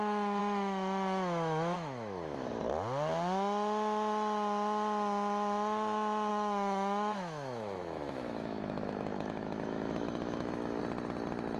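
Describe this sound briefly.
Stihl MS 200T top-handle two-stroke chainsaw idling.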